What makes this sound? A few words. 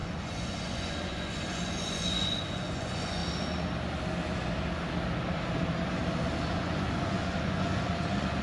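diesel locomotive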